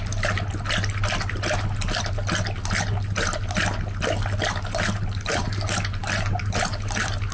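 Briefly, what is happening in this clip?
Golden retriever lapping water.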